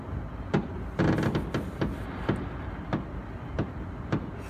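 Fireworks going off in a rapid series of bangs, about two or three a second, muffled as heard from inside a car. A longer, noisier burst comes a little over a second in.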